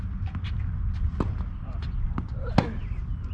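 Tennis balls being struck by racquets and bouncing on a hard court during a rally: a few sharp pops, the loudest about two and a half seconds in, over a steady low rumble.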